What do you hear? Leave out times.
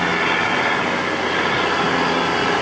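Steady background noise of road traffic, an even rumble and hiss that holds throughout.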